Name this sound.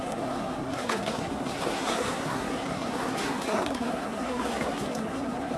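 boat engine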